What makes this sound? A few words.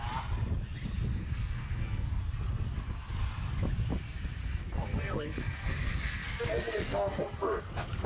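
wind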